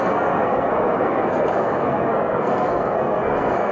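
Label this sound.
rocket engine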